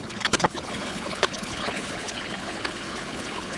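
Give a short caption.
Metal ladle stirring and scooping thick beef-tendon curry in a stainless steel pot, with several sharp clinks of the ladle against the pot, over a steady hiss.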